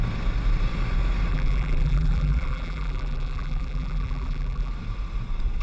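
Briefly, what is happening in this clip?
Kawasaki KLX 250's single-cylinder four-stroke engine running at a steady pace while the dirt bike rides along a trail, over a heavy low rumble.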